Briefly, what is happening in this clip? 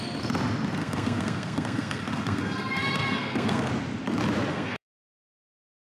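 Several basketballs being dribbled on a hardwood gym floor.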